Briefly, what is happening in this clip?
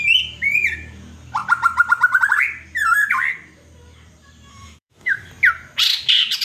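White-rumped shama singing a repeated phrase that mimics a hen's post-laying cackle.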